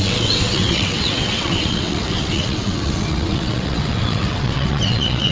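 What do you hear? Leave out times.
Outdoor ambience.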